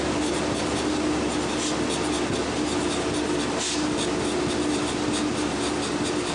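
Pen writing on paper: faint, irregular scratching of handwritten strokes, with two slightly louder strokes about half a second and three and a half seconds in. A faint steady hum runs underneath.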